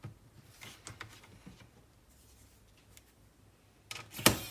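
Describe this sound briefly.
Small scattered clicks as plastic cable connectors are pried and unplugged from a laptop motherboard.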